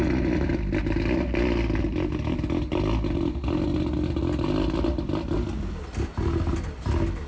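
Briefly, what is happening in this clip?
Nissan S13 Silvia's turbocharged engine with a loud exhaust.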